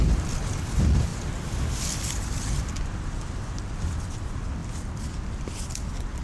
Pasiliai, Lithuania, breathing of european bison
the biggest wild animal in Europe: european bison. the beast is sniffing my microphones
Panevėžio apskritis, Lietuva, 14 March 2020, 13:15